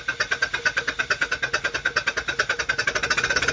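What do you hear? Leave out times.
V-4 single-acting steam engine running on about 15 psi of compressed air, turning over in quick, even beats.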